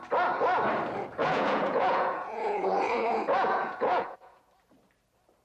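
A dog barking loudly over and over, cutting off suddenly a little past four seconds in.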